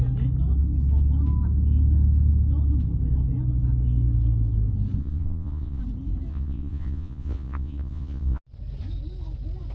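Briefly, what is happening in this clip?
A diesel train's engine and running noise, heard from inside the passenger car as a steady low drone.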